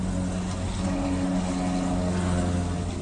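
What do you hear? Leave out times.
Vehicle cruising at highway speed, heard from inside the cabin: steady road and tyre noise.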